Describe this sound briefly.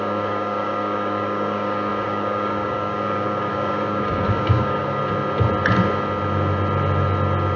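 Steady low electrical hum with several fixed tones.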